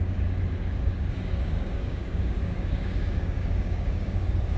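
Car driving slowly, with a steady low engine and road rumble heard from inside the cabin.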